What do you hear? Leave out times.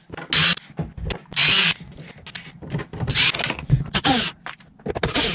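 Hard plastic cover of an RV power distribution panel being lifted off and handled.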